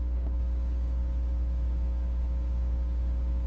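Steady low electrical hum with a few faint steady tones above it, unchanging throughout; the Play-Doh handling itself makes no clear sound beyond one faint tick.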